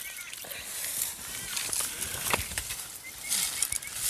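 Birds chirping in short calls in open scrub, with the rustle of long grass and a few sharp twig snaps of someone walking through it.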